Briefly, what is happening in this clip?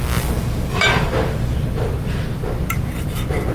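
Metal utensils clinking and scraping in a stainless steel sauté pan while pan-seared salmon is lifted out onto a plate.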